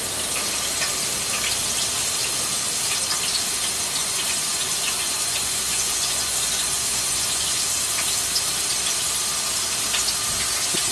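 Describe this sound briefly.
Water boiling in a heated vapor phase soldering pan, a steady hiss with small scattered crackles and pops. The water layer on top of the Galden is boiling off, holding the pan at about 100 °C until it is gone.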